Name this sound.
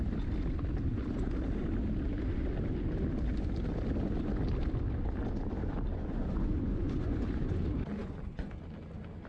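wind noise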